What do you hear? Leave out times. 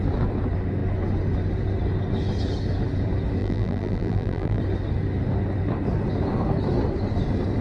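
Suzuki GSX-R 1000's inline-four engine running under way at steady road speed, heard under heavy wind noise on the rider's microphone.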